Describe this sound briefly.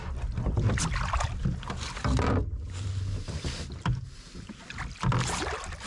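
Water splashing irregularly beside a canoe as a fish is released from a landing net held over the side, with a few sharp knocks against the hull and wind rumble on the microphone.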